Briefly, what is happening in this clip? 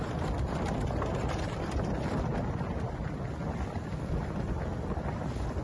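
Wind buffeting the microphone over the rush of water along a heeled sailing yacht's hull under way, a steady heavy noise with a few brief splashes of spray at the bow.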